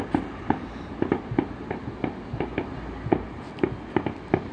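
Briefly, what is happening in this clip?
Fireworks display.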